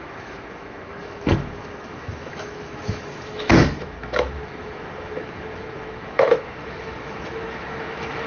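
Four scattered knocks and thumps, the loudest about three and a half seconds in, over a faint steady hum.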